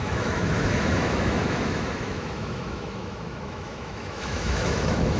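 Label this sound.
ocean waves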